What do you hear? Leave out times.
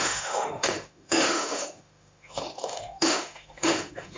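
A spatula stirring and scraping in a non-stick kadai of bubbling sugar syrup as it is cooked toward one-string consistency.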